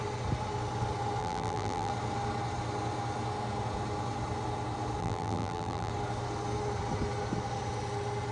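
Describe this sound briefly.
1994 Mitsubishi Fuso Fighter's 6D17 inline-six diesel engine idling steadily.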